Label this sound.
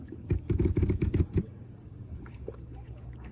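dive compressor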